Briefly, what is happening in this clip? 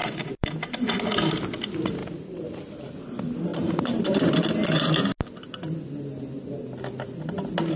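Small screwdriver driving screws into a metal microscope stage frame: scattered light clicks and scrapes of the tool on the screws and frame, with low handling noise and a faint steady high-pitched whine.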